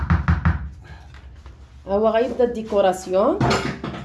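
A quick run of about five light knocks in the first second, as kitchenware is handled, then a voice for about a second and a half in the second half.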